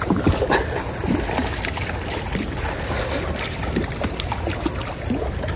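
A hooked trout splashing and thrashing at the surface of a creek while it is being played, a string of small, irregular splashes over the steady wash of running water.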